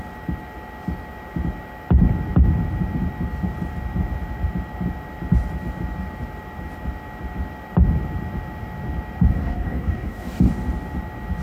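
Distant aerial firework shells bursting as dull booms. Two loud ones come close together about one and a half seconds in, another about seven and a half seconds in, and fainter thumps fall in between, over a steady low rumble.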